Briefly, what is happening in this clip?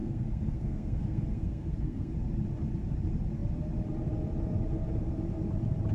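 Cabin noise of a Boeing 777-300 climbing after takeoff: the steady, loud low rumble of its twin jet engines and airflow.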